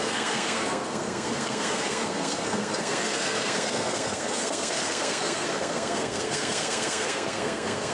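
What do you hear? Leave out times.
Double-stack intermodal freight cars rolling past at close range: a steady rumble and rattle of steel wheels on rail, with repeated clacks as the wheelsets go by.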